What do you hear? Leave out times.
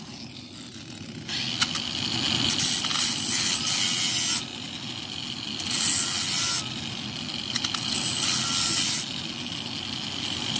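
Angle grinder running steadily, its abrasive disc pressed again and again against a forged steel knife blade held in a vise.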